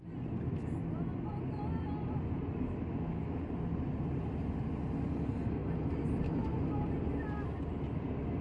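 Steady engine hum and tyre rumble of a car driving, heard from inside the cabin. It starts a fraction of half a second in.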